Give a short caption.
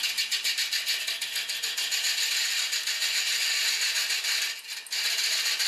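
Wood lathe running, with a gouge cutting a spinning resin-and-burl hybrid blank.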